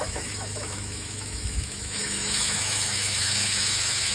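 Thin-sliced marinated chicken strips sizzling in hot sesame oil on a Blackstone flat-top griddle, the sizzle swelling about two seconds in as the meat spreads across the hot steel. A low steady hum runs underneath.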